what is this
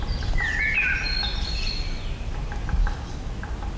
Soundscapes > Nature
250418 11h59 Gergueil West forest Wood Pecking bird
Subject : Heard this sound in the forest, I was wondering if it was someone out there hamering something or whatnot. It surly was a bird Date YMD : 2025 04 18 11h59 Location : Gergueil France. Hardware : Tascam FR-AV2, Rode NT5 ORTF Weather : Half clear half cloudy, mostly on the cloudy side. Processing : Trimmed and Normalized in Audacity. Probably some fade in/out.
Tascam, field, FR-AV2, cote-dor, country-side, countryside, ORTF, bugs, rural, france, Bird